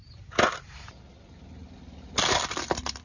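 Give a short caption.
A car tyre rolling slowly over objects on asphalt and crushing them one after another, among them water-filled balloons and rubber gloves. There is a series of sudden loud bursts, cracks and splashes over a low tyre and engine rumble.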